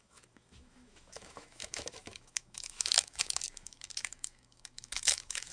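Foil wrapper of a Pokémon trading-card booster pack crinkling and being torn open. A quick, irregular run of crackles starts about a second in.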